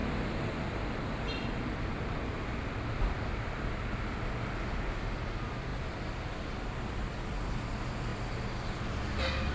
Shenghou St., Yilan City - Walking in the street
Walking in the street, Traffic Sound, Hot weather
Sony PCM D50+ Soundman OKM II
Yilan County, Taiwan, 5 July 2014, 10:01